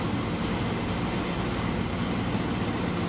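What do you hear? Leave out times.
Cessna 152's four-cylinder Lycoming O-235 engine and propeller running steadily, heard from inside the cabin with a constant rush of airflow noise over it.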